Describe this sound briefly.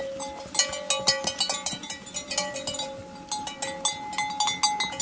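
Bells on a string of pack horses clinking and ringing irregularly as the animals walk, with the knocks of hooves on stones.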